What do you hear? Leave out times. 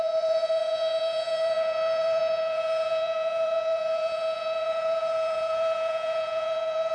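Federal Signal Thunderbeam 12-port civil defense siren winding up.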